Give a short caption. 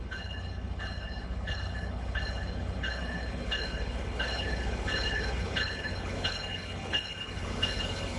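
GO Transit diesel locomotive working under a plume of exhaust, a steady low engine drone.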